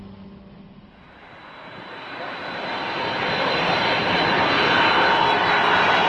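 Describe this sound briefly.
Airbus CC-150 Polaris (A310) jet airliner on low final approach.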